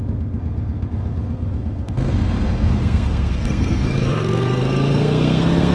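Harley-Davidson V-twin motorcycle engine idling with a fast low pulse, then revving up, its pitch rising steadily over the last two seconds.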